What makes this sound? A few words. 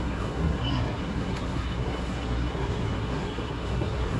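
bus engine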